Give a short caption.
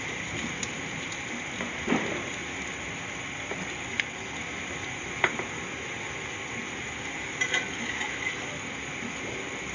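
Egg, hotdog and vegetable strips sizzling steadily in a nonstick frying pan, with a few sharp clicks of a metal spatula against the pan.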